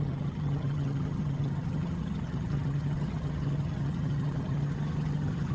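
Boat's outboard motor running at a steady speed, a constant low drone.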